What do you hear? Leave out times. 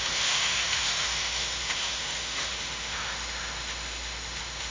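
Steak sizzling in a hot frying pan.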